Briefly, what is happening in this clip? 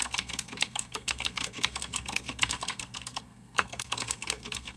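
Touch-typing at about 50 words per minute on a Das Keyboard III Ultimate with clicky Cherry MX Blue switches, plate-mounted, with thin ABS blank keycaps: a dense, fast stream of key clicks broken by a few brief pauses.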